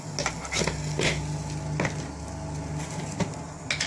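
Kitchen utensils and spice containers being handled on a stone counter: about six sharp, scattered clicks and knocks, the loudest a little over a second in.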